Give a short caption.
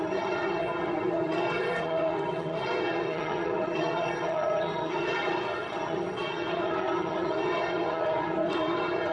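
St. Joseph's Cathedral church bells ringing a continuous peal: several bells struck over and over, their tones overlapping and ringing on into one another.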